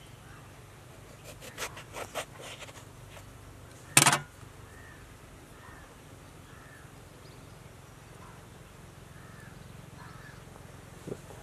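A knife slitting a whole round brinjal, with a few short crisp cuts about two seconds in. About four seconds in comes one loud short sound, with faint short chirps behind it.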